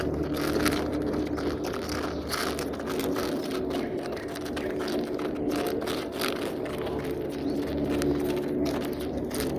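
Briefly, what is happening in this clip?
Pigeons pecking pellet feed from a plastic dish: quick, irregular clicks and rattles of beaks striking pellets and the dish, over a low steady hum.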